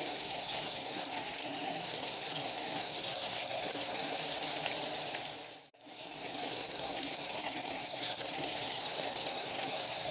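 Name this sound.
bees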